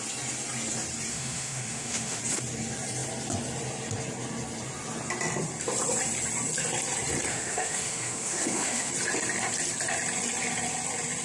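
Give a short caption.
Water running steadily, a continuous rushing hiss.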